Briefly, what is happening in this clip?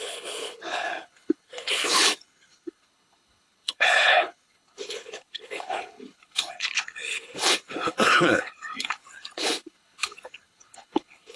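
Close-up eating sounds of a man eating cooked snails by hand: short, sharp sucks and slurps at the shells, chewing, and small clicks of shell, coming in irregular bursts.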